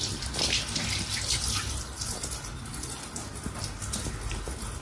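Tap water running from a hose into a concrete sink and onto a metal pan, with scattered splashes and drips while a green iguana is rinsed under the stream.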